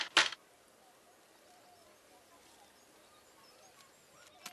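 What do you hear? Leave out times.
Hand knocking on wooden louvered double doors. A quick run of about ten knocks.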